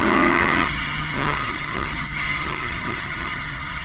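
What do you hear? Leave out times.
Motocross bike engine heard on board at close range, revving up and falling back again and again as the rider accelerates out of turns and shifts gear.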